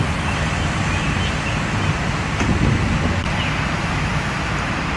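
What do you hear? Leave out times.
Fire trucks' engines running steadily at the scene.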